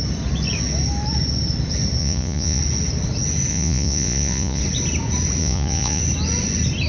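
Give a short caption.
Tropical outdoor ambience.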